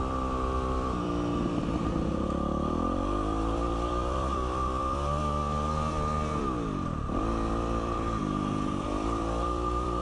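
Yamaha WR450F single-cylinder four-stroke dirt bike engine running under way, its revs rising and falling with throttle and gear changes. It drops sharply and climbs again about six and a half seconds in.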